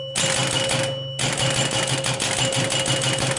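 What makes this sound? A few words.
pinball machine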